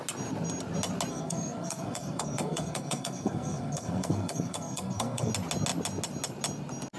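A run of sharp knocks, about four a second and fairly even, that stops abruptly near the end.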